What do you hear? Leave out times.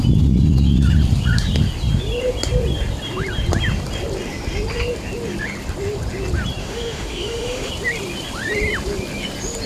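Birds chirping and trilling.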